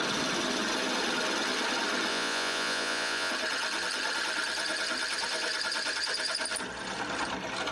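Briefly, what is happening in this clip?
Machine-driven twist drill cutting a hole through a cast-iron casting, a loud steady grinding chatter as the bit chews into the metal.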